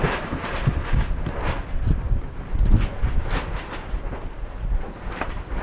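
Wind buffeting the microphone in gusts, a loud low rumble, with irregular sharp clicks and rattles throughout.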